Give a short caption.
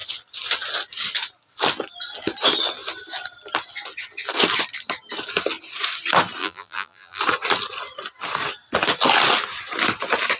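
Plastic parcel packaging being torn open and crumpled by hand.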